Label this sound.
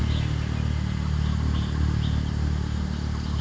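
vehicle engine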